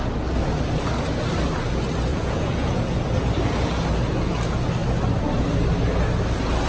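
Tour boat's engine running at a steady low speed, with water sloshing against the hull and rocks.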